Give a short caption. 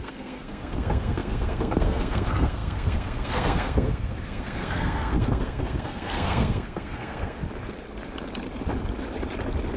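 Wind buffeting the camera microphone on a mountain bike riding a trail, with the rumble of tyres over rough ground and frequent knocks and rattles from the bike.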